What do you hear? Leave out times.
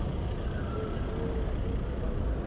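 Steady rumbling wind and road noise from riding a Xiaomi Mi 1S electric scooter through city traffic, with no clear breaks or sudden sounds.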